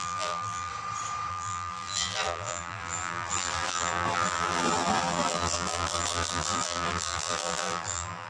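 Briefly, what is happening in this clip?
Irregular metallic clicks and knocks from hand tools and wheel parts as a motorcycle's rear wheel is worked on at the axle.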